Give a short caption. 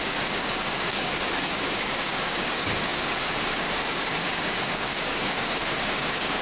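Steady rain falling, an even unbroken hiss with a few faint drip ticks.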